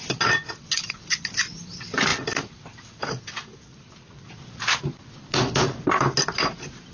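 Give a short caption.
Metal pieces clicking and clacking as they are handled on a wooden workbench.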